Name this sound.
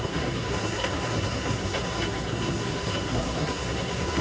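steam locomotive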